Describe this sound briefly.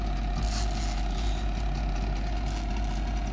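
Fishing boat's engine idling with a steady low rumble and a steady hum.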